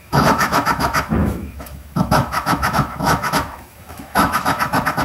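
A coin scraping the scratch-off coating from a lottery ticket, in three runs of quick back-and-forth strokes, each a second or more long, with short pauses between.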